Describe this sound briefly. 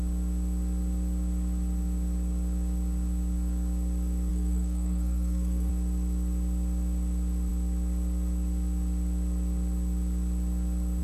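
Steady electrical hum, low and unchanging, with a faint high whine above it and no other sound.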